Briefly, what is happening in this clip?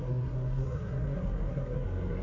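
2003 Ford F350 Super Duty 6.0 L diesel accelerating.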